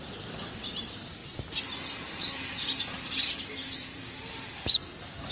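Small birds chirping, with short high calls scattered throughout and a brief flurry about three seconds in. A single sharp click about four and a half seconds in is the loudest sound.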